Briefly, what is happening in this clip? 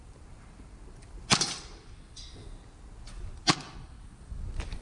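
Airsoft pistol shots.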